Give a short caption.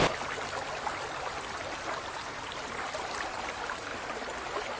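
Ocean waves as a rushing sea-surf ambience, swelling and easing slowly.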